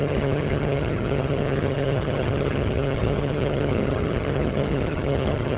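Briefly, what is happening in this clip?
Paramotor engine and propeller running steadily in flight, a constant loud drone that holds one pitch.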